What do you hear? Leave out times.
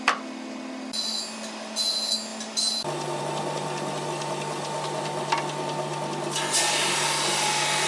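A long run of sharp wooden knocks and taps, some in quick clusters, over a steady machine hum as a large wooden panel frame is worked and handled.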